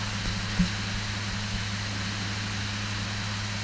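Steady background hum and hiss of the recording, a low even drone with nothing else happening.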